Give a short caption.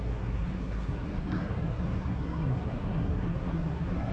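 Airport terminal ambience: a steady low hum and rumble, with a few faint clicks and knocks.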